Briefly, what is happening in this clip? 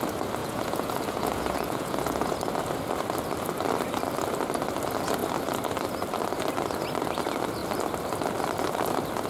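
Steady rain falling: an even hiss made of many small drop impacts, with no change in strength.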